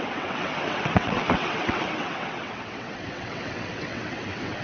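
Rushing water of a rocky stream over boulders and small rapids, a steady wash. A few dull knocks come between one and two seconds in.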